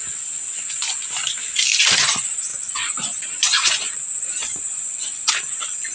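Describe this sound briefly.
Footsteps in rubber flip-flops crunching over dry twigs and leaves, with irregular sharp crackles, over a steady high buzz of insects.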